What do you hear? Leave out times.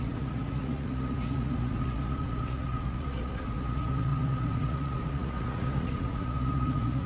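1985 Chevrolet Monte Carlo's engine idling through a Flowmaster Super 44 series muffler: a low, steady exhaust rumble that swells slightly a few times as the car rolls slowly forward.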